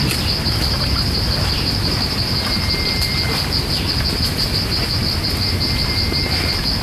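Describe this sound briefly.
Insects trilling steadily in the forest, a high, fast-pulsing buzz.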